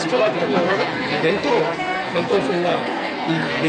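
A man speaking, with other people's voices chattering around him.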